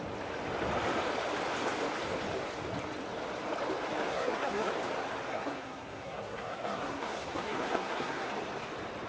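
Water washing at the shore: a steady rushing that swells and eases every few seconds.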